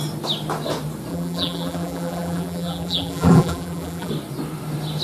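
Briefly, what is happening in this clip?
A few light knocks of timber and tools being handled.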